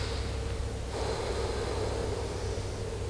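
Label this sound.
room tone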